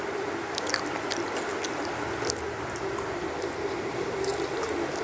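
Eating by hand: fingers mixing rice and curry on a steel plate, then chewing, with small scattered clicks and squishes, over a steady hum.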